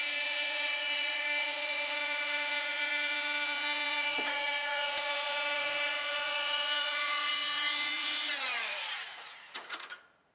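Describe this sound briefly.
Oscillating multi-tool (oscillating saw) running at a steady high whine.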